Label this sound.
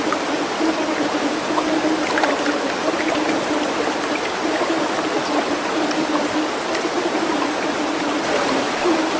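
stream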